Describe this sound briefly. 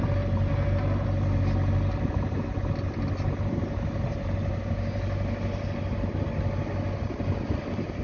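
Diesel engines of a JCB 3DX backhoe loader and an Eicher 380 tractor running steadily while the backhoe digs and loads soil into the tractor's trolley.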